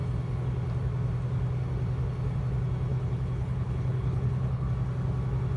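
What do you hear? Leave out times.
Engine of a high-cabbed vehicle, likely a truck, running steadily as it rolls slowly along, heard from inside the cab as an even low drone.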